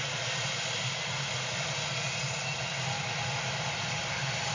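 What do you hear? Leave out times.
Boeing 757 jet engines running steadily as the airliner rolls slowly along the runway, a smooth engine roar with whining tones that drift slowly down and back up in pitch.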